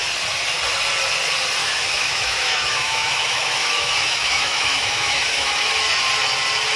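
Electric angle grinder with a sanding disc running steadily, smoothing the wooden hull of a small boat.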